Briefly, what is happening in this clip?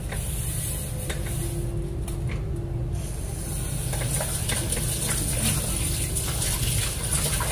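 Kitchen tap running into a sink while non-stick frying pans are rinsed under it.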